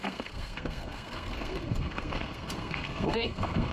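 A Rose Soul Fire mountain bike rolling along a dirt trail: steady tyre noise on the dirt, with light clicks and rattles from the bike.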